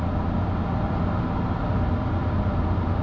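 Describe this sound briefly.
Steady low hum inside the cabin of a JR Kyushu 883 series limited express train standing at the platform, its onboard equipment running.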